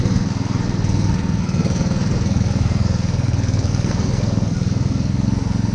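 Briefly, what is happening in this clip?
Small outboard motor pushing a wooden longboat upriver, running steadily with small shifts in pitch.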